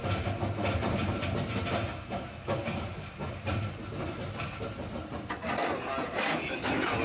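Railyard turntable rotating with a passenger railcar on its bridge. A steady low hum runs under irregular metallic clicks and clanks, with a few louder clanks near the end.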